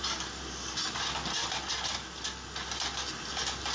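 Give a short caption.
Backhoe loader's engine running while its arm pushes against a tall tree, with repeated sharp cracking and snapping of wood as the tree gives way.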